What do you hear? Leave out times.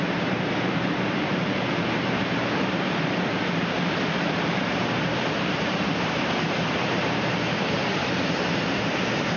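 A Hello Kitty–liveried 500 series Shinkansen pulling out of a station, its cars passing with a steady running noise.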